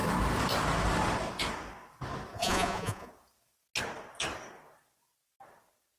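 Mealtime table sounds on clip-on microphones: four short clicks and knocks from eating by hand and handling a drinking glass, spaced a second or two apart, after background noise fades out in the first two seconds.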